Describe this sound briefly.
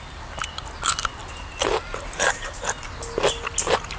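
Eating sounds: chewing grilled chicken and fresh vegetables, with many short, irregular wet clicks and smacks, over a steady low hum.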